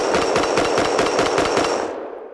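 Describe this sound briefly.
Seekins AR-15 rifle in 5.56 mm with a muzzle brake, fired rapidly.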